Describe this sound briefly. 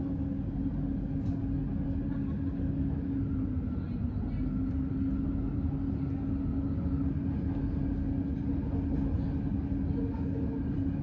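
Bombardier Innovia ART 200 LRT train running at steady speed: a constant low hum over a dense rumble.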